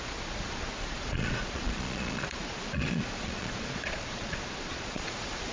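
A few dull knocks heard underwater, two louder ones about a second and a half apart and some fainter clicks, over a low hiss.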